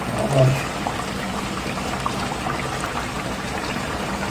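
Stew boiling in a pan: a steady bubbling hiss with small pops and crackles.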